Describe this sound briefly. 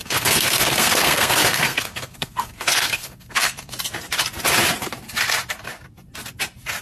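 Hands plating snacks: clicks and knocks of a plastic plate and tubs, with stretches of rustling, crinkling noise in three bursts.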